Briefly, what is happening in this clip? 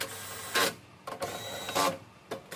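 Clanks and knocks of the hybrid battery's sheet-metal case parts being handled and fitted.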